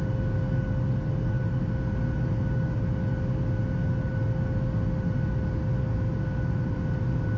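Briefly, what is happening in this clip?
Cabin noise of a Boeing 737 MAX 8 heard from a window seat over the wing while climbing: its CFM LEAP-1B engines and the airflow make a steady deep rumble, with a thin steady hum over it.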